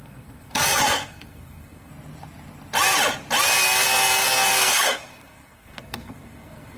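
Cordless drill driving a screw and washer through the rubber bumper protector into the bumper: two short bursts, then a longer run of about a second and a half, each rising in pitch as the motor spins up. A single sharp click follows.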